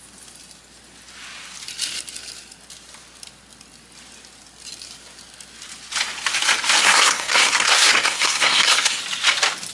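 Dry crinkling and crackling as a dry conifer cone and kindling are fed into a wood-stove fire: a faint rustle early, then a loud dense run of crackling for about three seconds and one more short burst near the end.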